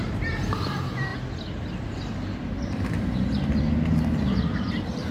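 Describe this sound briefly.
Outdoor street ambience: small birds chirping in short bursts over a steady low hum of traffic.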